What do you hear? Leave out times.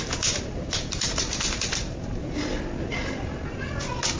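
Plastic 3×3 Rubik's cube being turned by hand.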